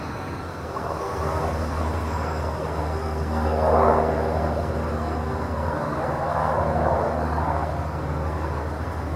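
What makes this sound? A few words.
engine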